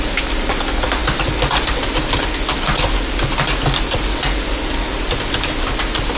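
Computer keyboard typing: irregular key clicks over a low steady hum.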